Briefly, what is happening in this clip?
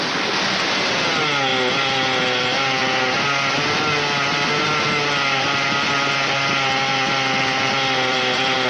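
Yamaha F1ZR's two-stroke single-cylinder engine held at high revs.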